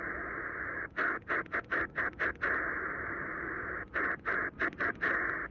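Choyong LC90 shortwave receiver in upper sideband giving band hiss through its narrow filter, with no station coming through. Two runs of quick clicks and brief dropouts break up the hiss as the tuning knob is stepped up the band.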